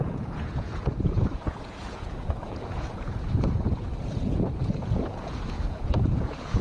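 Wind buffeting the microphone in irregular gusts, over water splashing and sloshing against a kayak out on the sea in small waves.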